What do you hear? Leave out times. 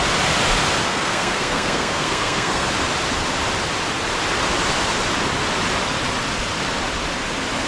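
Ocean surf breaking and churning against rocky cliffs in a narrow cove below, a steady rushing wash of white water.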